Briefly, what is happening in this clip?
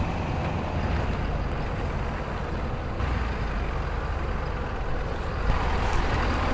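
Ford F-250 Tremor pickup with a 6.7-litre high-output diesel, driving up and over curbs.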